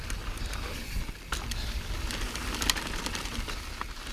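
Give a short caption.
Transition Patrol Carbon mountain bike ridden fast down a dusty, loose dirt trail.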